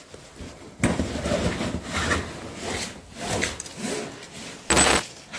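Rustling and light clattering of handheld gear being handled, in uneven swells, with one sharp, louder rustle about four and a half seconds in.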